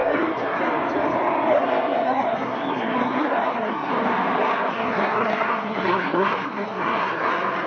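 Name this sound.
jet aircraft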